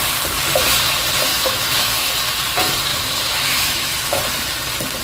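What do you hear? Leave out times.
A wooden spoon stirs vegetables sautéing in crushed tomato in a pot, over a soft steady sizzle of frying, with scattered light taps of the spoon against the pot.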